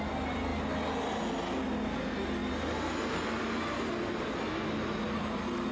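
Steady, loud street noise, with a motor vehicle running close by as a continuous low hum.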